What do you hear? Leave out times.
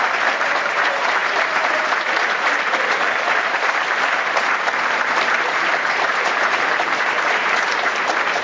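Large theatre audience applauding steadily, with a few short whoops rising over the clapping.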